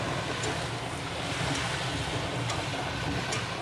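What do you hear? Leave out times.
Water poured into a hot kadai of frying potatoes and soya chunks, hissing and sizzling steadily as it hits the oil, with a few light scrapes and taps of the metal spatula against the pan.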